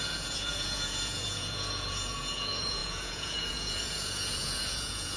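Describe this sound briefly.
Steel axe-head blank pressed against a motor-driven grinding wheel: a steady high screech of metal on the abrasive wheel over the motor's hum.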